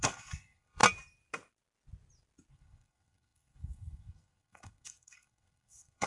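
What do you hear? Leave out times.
Steel hoe blade chopping and scraping dry, stony soil to cover newly planted krachiao rhizomes.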